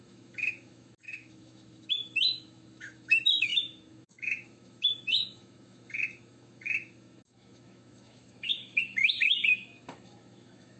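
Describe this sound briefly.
Ruby-throated bulbul (kutilang emas) singing.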